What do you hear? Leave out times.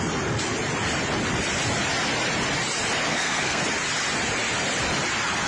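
Tornado winds blowing as a loud, continuous rushing noise, with the wind buffeting the phone's microphone.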